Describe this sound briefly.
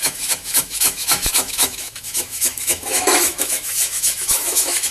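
Hand sanding or scuffing of the Vespa scooter's plastic body panels to prepare them for paint.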